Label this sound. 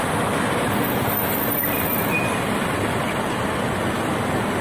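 traffic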